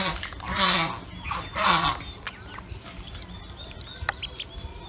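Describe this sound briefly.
Pekin ducklings peeping over and over.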